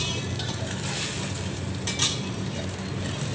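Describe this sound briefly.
Egg and winged-bean omelette sizzling steadily in hot oil in a metal pan.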